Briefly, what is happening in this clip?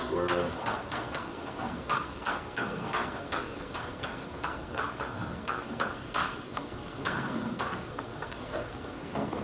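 Chalk writing on a blackboard: quiet, irregular clicks and taps of the chalk strokes.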